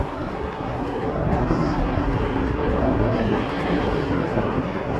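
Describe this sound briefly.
Steady rushing noise of wind and surf.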